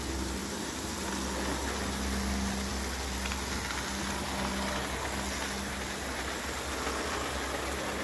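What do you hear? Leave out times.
JEP O-scale tinplate electric train running on metal track: a steady rattling rush of wheels on the rails.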